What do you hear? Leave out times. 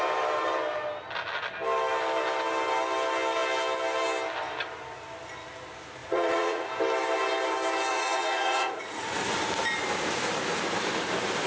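A CSX GE CW40-8 locomotive's air horn sounds the grade-crossing signal, two long blasts, a short one and a long one. As the horn stops, the intermodal train's cars roll past with a steady loud rumble and clatter of wheels on rail.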